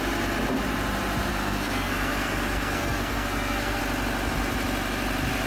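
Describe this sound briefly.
Boom lift's engine running steadily at a constant pitch, without revving.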